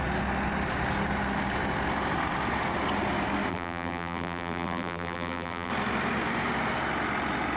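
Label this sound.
motor grader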